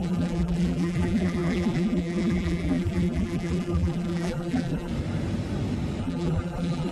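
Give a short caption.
Airliner cabin noise: a steady low rumble of the jet engines and airframe as the plane moves along the runway, heard from inside the cabin.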